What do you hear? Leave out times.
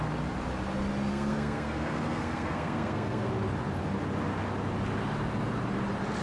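Street traffic: motorcycle and car engines running and passing.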